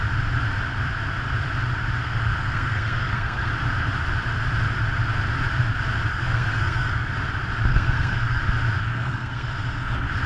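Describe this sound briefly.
Steady rush of wind over a bike-mounted action camera, mixed with the rolling hum of road-bike tyres on asphalt at descending speed, with a deep rumble underneath.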